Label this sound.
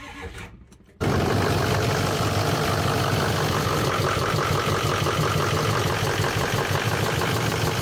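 diesel engine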